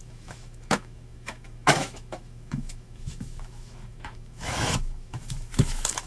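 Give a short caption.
Hands handling trading cards and a small cardboard card box on a desk.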